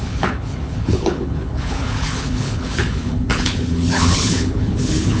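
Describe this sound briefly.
Cloth sleeve rubbing and swishing as it is worked off a soundbar.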